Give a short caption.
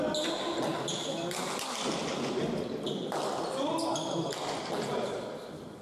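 Pelota ball struck bare-handed and smacking off the walls and floor of an indoor trinquet court during a rally.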